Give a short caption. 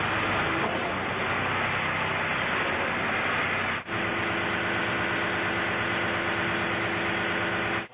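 Loud, steady machinery noise with a constant hum.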